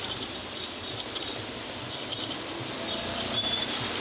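Steady street traffic and road noise, with a brief high squeal about three seconds in.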